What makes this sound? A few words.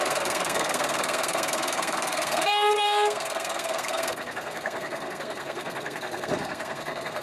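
diesel locomotive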